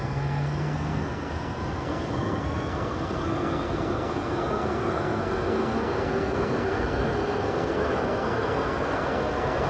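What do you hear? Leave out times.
London Underground 1992 tube stock train.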